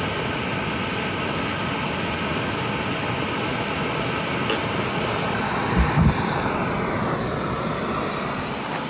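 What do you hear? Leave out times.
MSR WindBurner canister stove burning with a steady hiss as it heats water.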